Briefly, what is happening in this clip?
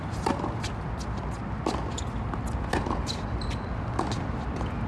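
Tennis balls struck by rackets in a rally on a hard court.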